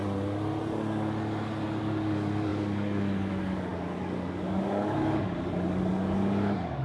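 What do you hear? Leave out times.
Compact Chevy pickup truck's engine revving hard as it drives through a wet, muddy field.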